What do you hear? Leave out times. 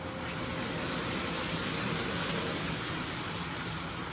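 Dump truck's diesel engine running steadily with its tipper body raised to unload coal, under a continuous rushing noise.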